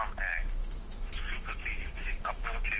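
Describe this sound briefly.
A person talking, the voice thin with little bass, like speech heard over a telephone line.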